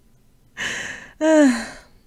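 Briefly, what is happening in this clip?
A person's sigh.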